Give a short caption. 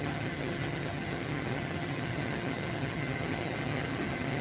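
Choy sum blanching in a stainless-steel pot of simmering water over a gas burner: a steady, even hiss with a faint hum under it.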